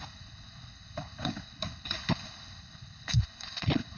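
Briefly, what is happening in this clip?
Handling noise of small objects being moved by hand: scattered light clicks and taps.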